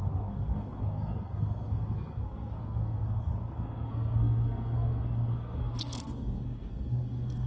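Steady low rumble, with a brief crackle about five and a half seconds in and a couple of faint ticks near the end.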